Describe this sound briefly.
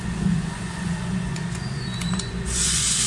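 Handling noise at a workbench.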